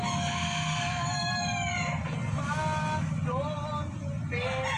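A rooster crowing: one long call lasting about two seconds at the start, then a few shorter calls, over a steady low hum.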